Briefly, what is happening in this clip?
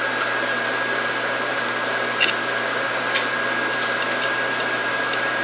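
Steady background hum and hiss with a constant high whine, from an unseen appliance or fan.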